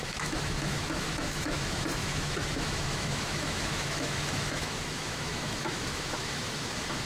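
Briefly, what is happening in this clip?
Wet handling of a skinned leather jacket fish: scattered wet clicks and small splashes as it is cleaned and rinsed, over a steady hiss.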